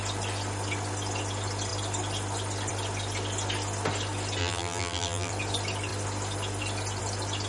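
Water dripping and trickling, with many small drops over a steady low hum. A single sharp click comes about three and a half seconds in.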